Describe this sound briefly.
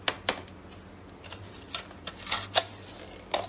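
Unboxing handling noise: the cardboard box.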